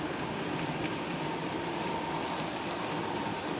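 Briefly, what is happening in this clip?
Lionel O-gauge model trains running on three-rail track: a steady whir of motors and rolling wheels.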